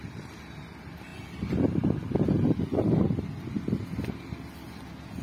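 Wind buffeting a phone's microphone in irregular gusts, loudest from about one and a half to three and a half seconds in, over a steady low background rumble.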